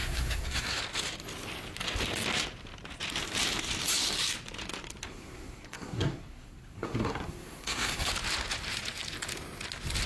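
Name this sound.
wrapping material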